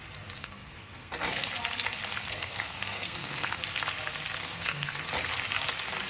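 Hot oil with whole spices and chillies sizzling in a kadai. About a second in, sliced onions go into the oil and the sizzling suddenly gets much louder, a steady hiss with many small pops.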